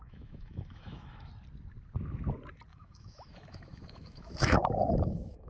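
Sea water sloshing and lapping around a camera held at the surface, with scattered small splashes. About four and a half seconds in comes a loud splash as the camera plunges under, and then the sound drops quieter.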